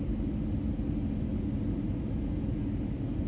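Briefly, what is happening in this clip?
Steady in-flight cabin noise of an Airbus A320 heard at a window seat over the wing: a deep, even rumble of engine and airflow.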